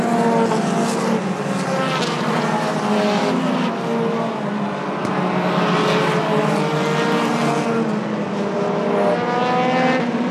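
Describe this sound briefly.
A pack of pure stock race cars running laps on a short oval. Several engines overlap, their pitch rising and falling again and again as the cars accelerate, lift and pass by.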